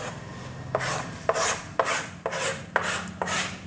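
Rhythmic scraping strokes on a classroom writing board, about two a second, each starting with a sharp tap as the writing tool meets the board.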